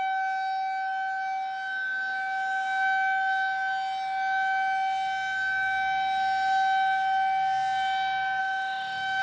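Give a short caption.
Federal Signal 2001-SRN rotating electromechanical warning siren sounding a steady single-tone alert signal for a test, swelling and fading as the horn turns.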